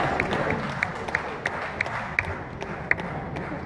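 Applause and crowd noise in a large hall after a table tennis point, dying away, with scattered sharp clicks through it.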